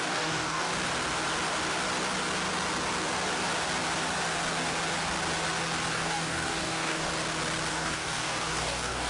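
Rotax 503 two-cylinder two-stroke engine of a Challenger 2 ultralight running steadily at a constant speed and driving the pusher propeller, on a ground test run.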